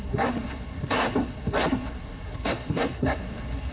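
Black marker pen drawing on paper in a series of short, faint strokes, about two or three a second, as it traces the outline of a letter.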